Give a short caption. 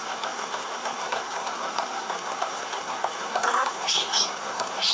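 Motorised treadmill running with a walker on it: a steady motor hum and belt noise with fast, light ticking.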